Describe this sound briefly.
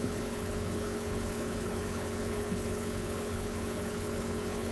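A steady electrical hum with two fixed tones.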